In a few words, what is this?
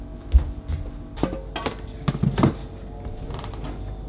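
kitchen bowls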